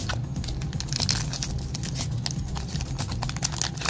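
Foil Pokémon booster pack wrapper crinkling and crackling in the hands as it is torn open, with a brighter rip about a second in. A low steady hum sits underneath.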